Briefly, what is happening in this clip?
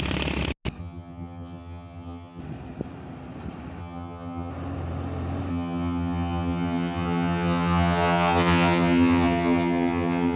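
Highway traffic.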